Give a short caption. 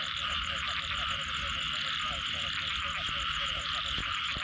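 A dense chorus of frogs calling after rain: many overlapping croaks and rapid pulsed calls at several pitches, with a fast high trill above them, unbroken throughout.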